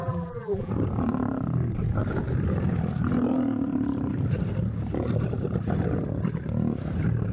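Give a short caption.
A pride of lions growling and snarling as they feed and squabble over a carcass: a continuous deep rumbling growl.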